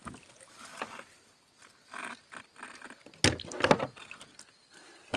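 Scattered knocks and thumps on a plastic boat deck as a large peacock bass is handled with a lip grip and laid on a measuring board. The loudest thump comes about three and a half seconds in, with another shortly before the end.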